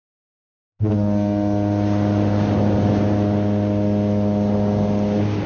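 After a second of silence, a ship's horn sounds one long, steady, deep blast that stops near the end, giving way to a hiss of wind and sea.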